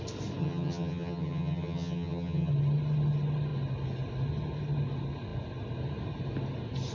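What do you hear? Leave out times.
A car's engine running at idle, heard from inside the cabin as a steady low rumble.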